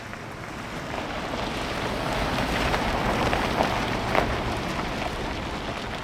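Pickup truck driving slowly past close by on gravel: low engine hum and tyres crunching over the stones, growing louder to a peak about halfway through with a couple of sharp pops of gravel, then easing off.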